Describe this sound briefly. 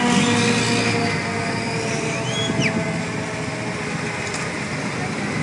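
Fire engine air horn sounding one long blast of several tones together.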